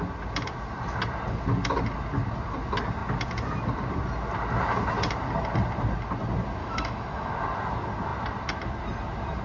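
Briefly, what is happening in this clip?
Kintetsu 1620 series electric train running at speed, heard from inside the passenger car: a steady rumble of wheels and running gear, with scattered sharp clicks of the wheels crossing rail joints.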